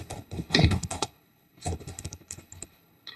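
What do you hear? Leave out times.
Typing on a computer keyboard: quiet runs of key clicks broken by short pauses.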